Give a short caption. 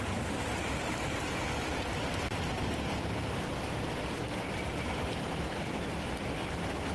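Heavy rain pouring steadily onto wet, flooded pavement: a dense, even hiss that holds at the same level throughout.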